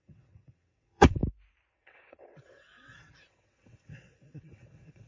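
A single sharp clack or knock about a second in, with a brief low ring after it, followed by faint rustling and handling noise.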